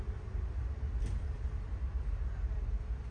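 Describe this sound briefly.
City bus heard from inside the cabin.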